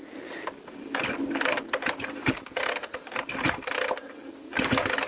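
Recoil starter of an Oregon petrol chainsaw pulled several times in a row, the cord and starter pawls ratcheting as the two-stroke engine turns over without catching. The owner suspects the engine is flooded: its spark plug is wet with petrol and not firing.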